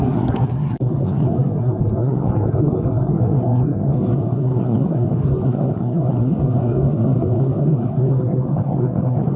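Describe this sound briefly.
Steady cabin noise of an Airbus A330-300 airliner in cruise: a low, even drone of engines and airflow around the fuselage.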